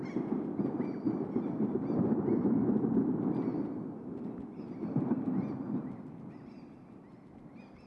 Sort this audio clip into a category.
Soundscapes > Urban